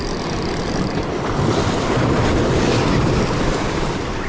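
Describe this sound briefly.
Sea waves surging and washing against shoreline rocks, with wind buffeting the microphone.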